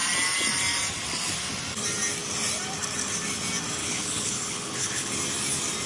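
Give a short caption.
Handheld angle grinder with its disc grinding steadily on the cast-metal body of a truck rear-spring trunnion saddle seat.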